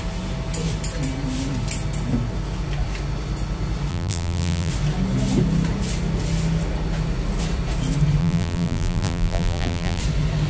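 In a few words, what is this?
straight razor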